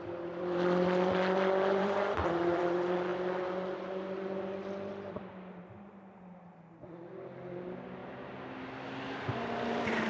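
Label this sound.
race car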